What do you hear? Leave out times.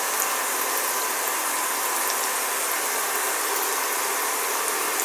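Breaded chicken nuggets shallow-frying in oil in a ceramic pan on an induction cooker: a steady sizzle with scattered small pops and crackles, over a faint steady hum.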